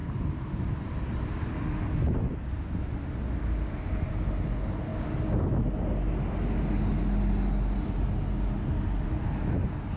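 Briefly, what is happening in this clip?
Wind buffeting the microphone over steady traffic noise, with cars passing on a wet bridge road.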